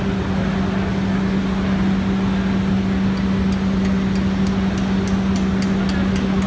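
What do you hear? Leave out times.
CNC knife grinding machine running, its grinding head traversing along a long flat blade: a steady motor hum over an even machine noise.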